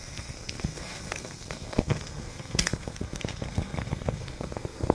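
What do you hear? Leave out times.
Fire crackling: many irregular sharp pops and snaps over a steady hiss.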